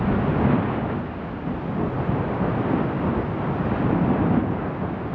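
Fagradalsfjall volcanic crater erupting: a continuous noisy rush of lava and gas from the vent, swelling louder about half a second in and again near the end.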